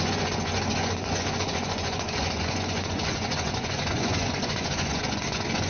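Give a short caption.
Carbureted, tunnel-rammed V8 of a drag car: a loud rumble at the starting line.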